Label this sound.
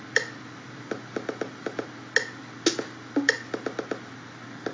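tapping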